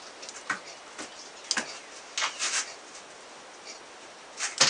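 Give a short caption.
Lock pick scraping and clicking against the pins inside the keyway of a six-pin Master Lock ProSeries padlock core, with tension held on the core. The clicks and short scrapes come at irregular intervals.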